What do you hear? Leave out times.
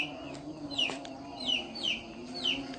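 Chickens peeping.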